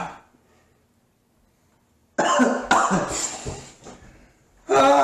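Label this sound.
cough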